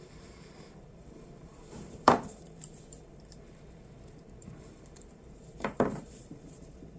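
Small metal clicks from handling a Dupont Minijet lighter's parts and fine hand tools: one sharp click about a third of the way in, then two close clicks later, over a faint background.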